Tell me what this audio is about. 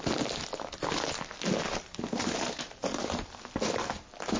Sound effects > Human sounds and actions
Warlking on dry bark crunch (woody gravel) XY 3
Subject : Hand held recording of me walking on some tree bark and dusty ground in a barn where we keep the wood. Date YMD : 2025 04 22 Location : Gergueil Indoor, inside a barn where we keep the wood. Hardware : Tascam FR-AV2 Rode NT5 XY mode. Weather : Processing : Trimmed and Normalized in Audacity.
Tascam, NT5, step, bark, woody-gravel, wood, Walking, indoors, foot, FR-AV2, Rode, barn, foot-steps, footsteps, XY, woody, walk